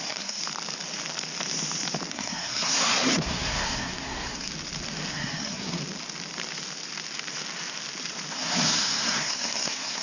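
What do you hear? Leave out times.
Crackling patter of freezing rain on rain gear and tarp, mixed with the rustle of a rain jacket as hammock suspension cord is handled.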